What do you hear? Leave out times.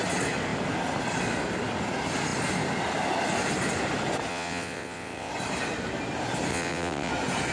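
Florida East Coast Railway intermodal freight train's loaded container and double-stack well cars rolling past at close range: a steady rumble of steel wheels on rail with repeated clicking as the wheels cross rail joints.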